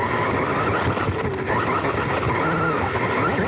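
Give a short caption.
Onboard sound of a Serpent SDX4 electric 4wd RC buggy racing: brushless motor and drivetrain whine rising and falling with the throttle over tyre and wind noise.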